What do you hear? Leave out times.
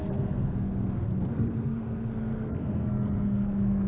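Stage-1 tuned (650 hp) McLaren 540C's twin-turbo V8, heard from inside the cabin under hard track driving. The engine note climbs in pitch, drops back, and climbs again several times as the car accelerates and lifts.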